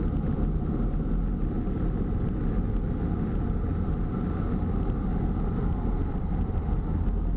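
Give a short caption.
Steady low road and engine rumble heard inside a moving vehicle's cabin while it drives along a highway, with a faint steady high-pitched whine above it.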